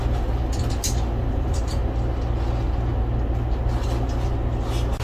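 IWISS HX-50B long-handled hex lug crimper squeezed onto a heavy battery cable lug: a few faint clicks and creaks about a second in, over a steady low hum.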